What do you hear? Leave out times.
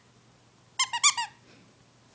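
Squeaker in a plush stuffed toy squeezed by a Newfoundland puppy's bite.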